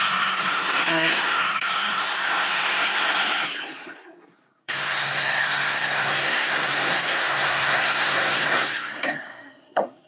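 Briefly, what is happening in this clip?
A Makita sliding miter saw runs and cuts shallow grooves in a pine board.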